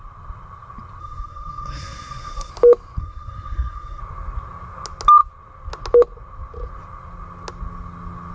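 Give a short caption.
Radioddity QT60 ten-meter radio's keypad beeps as its front-panel buttons are pressed: five short, loud beeps, three higher and two lower in pitch, spaced irregularly. The beep is being stepped through the menu to be turned off.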